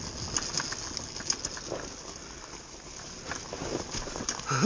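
TM Racing MX250 dirt bike coasting downhill with its engine off: knobby tyres rolling over dirt and dry leaf litter, with a steady rush and scattered clicks and knocks from the bike going over bumps and stones. Near the end a brief loud sound rises and falls in pitch.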